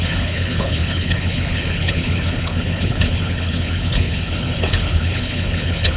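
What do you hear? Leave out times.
Flash butt welding machine idling just after a weld, with a steady low hum and a fast flutter to it, and faint irregular ticks now and then.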